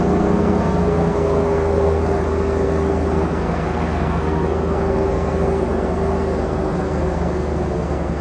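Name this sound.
airboat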